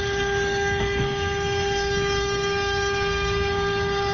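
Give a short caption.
A CNC spindle motor runs with a steady hum while its small end mill grinds down a BGA chip on a laptop motherboard.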